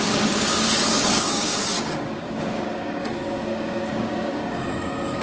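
Prima Power PSBB punching-shearing-bending system at work: a loud hiss, typical of a compressed-air blow-off, lasts about two seconds and cuts off suddenly. It leaves a quieter steady machine hum, and a sharp click comes at the very end.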